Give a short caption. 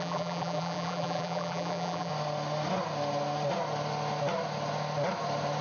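Lotus Renault R31 Formula One car's Renault 2.4-litre V8 running stationary at a steady, raised warm-up idle.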